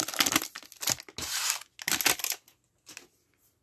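Plastic trading-card cello-pack wrapper crinkling and rustling as it is handled and torn, in quick dense rustles that stop about two and a half seconds in.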